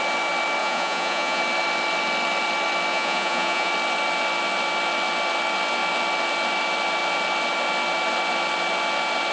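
Two cordless rotary polishers, a Hercules 20V brushless and a Flex, running steadily with no load on the bench. Their motors and cooling fans make a constant hum with a steady high whine.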